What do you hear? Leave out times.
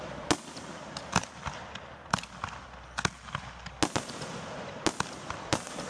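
Aerial firework shells bursting overhead in quick succession.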